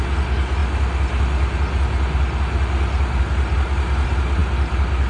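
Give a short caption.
ZCU-30 diesel-electric locomotive's engine running with a deep, steady rumble.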